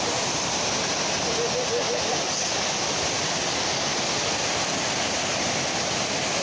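Steady rushing of a fast stream's white water. There is a short high hiss about two and a half seconds in.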